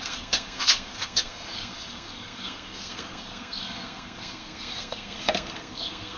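Mostly quiet, with a few light clicks from tools and brake parts being handled in the first second and a half and a single knock about five and a half seconds in. Faint high chirps sound in the background.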